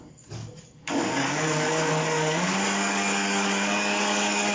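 Electric mixer-grinder with a stainless steel jar blending cold coffee made with frozen milk. After a light knock, the motor starts about a second in. Its pitch rises briefly as it spins up, then it runs steadily.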